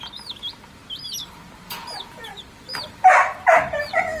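Colour-dyed baby chicks peeping: many short, high cheeps in quick succession. About three seconds in comes a brief, louder burst of sound.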